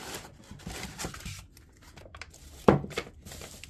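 Plastic packaging bags and foam packing rustling and crinkling as they are handled, with one short, sharp knock about three seconds in, the loudest sound.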